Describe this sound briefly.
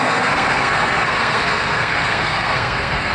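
An R160 subway train running through a station without stopping.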